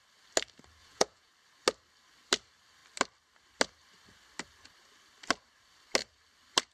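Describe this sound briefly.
Machete chopping wood.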